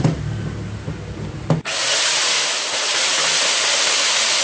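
Two clicks, then about two seconds in a Makita M9002B 125 mm angle grinder (1050 W) starts and runs at no load, about 11,000 rpm, with a steady high-pitched whir that eases slightly near the end.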